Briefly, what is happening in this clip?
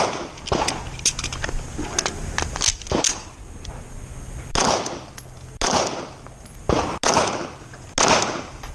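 Semi-automatic pistol fired repeatedly close to the microphone.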